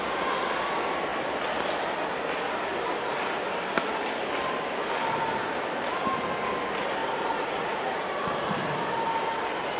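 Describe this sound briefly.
Badminton rally.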